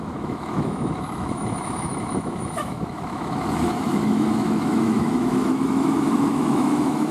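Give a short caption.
Fire ladder truck's diesel engine pulling out and driving close past.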